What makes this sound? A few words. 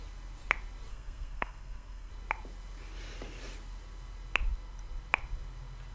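mouth clicks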